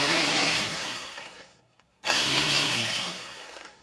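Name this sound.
food chopper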